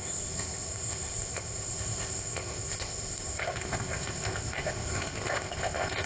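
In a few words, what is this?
hex wrench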